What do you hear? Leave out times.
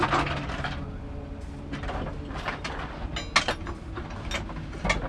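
Scattered clicks and knocks of hands handling equipment in a race car's cockpit, over a low steady hum.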